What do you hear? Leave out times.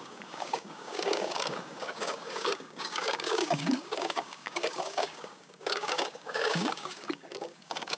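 Hand-cranked ice auger boring through lake ice.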